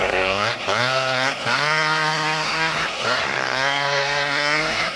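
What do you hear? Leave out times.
Two-stroke chainsaw cutting a coconut palm log at high revs.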